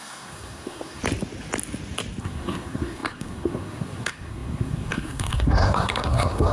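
Block of ice being broken apart on concrete: sharp single cracks and knocks every half second to a second, then a denser run of cracking and crunching as chunks break off around the frozen toy cars.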